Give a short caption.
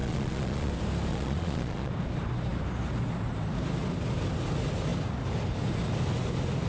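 Kart engine running at racing speed, heard onboard, with wind noise buffeting the microphone.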